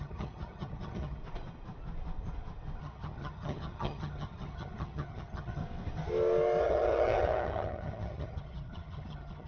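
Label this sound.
steam locomotive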